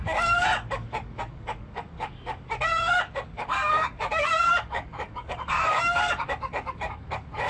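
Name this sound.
chicken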